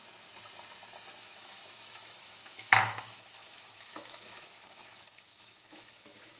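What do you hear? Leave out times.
Sizzling as cold milk is poured onto hot grated carrots in a pan, a steady hiss that slowly fades as the milk cools the pan.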